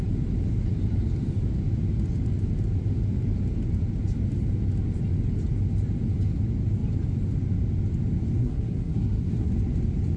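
Steady low rumble inside the cabin of a Boeing 777-300ER descending on approach: engine and airflow noise heard from a window seat over the wing.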